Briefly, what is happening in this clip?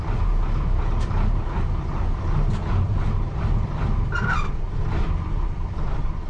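Cabin noise inside a 1959 Bedford SB1 coach on the move, its diesel engine running steadily.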